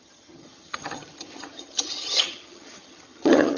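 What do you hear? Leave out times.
Intermittent scraping, rubbing and clinking of steel as toothed steel blades and plywood spacer discs are slid onto a steel spindle and handled into place on a homemade charcoal grinder.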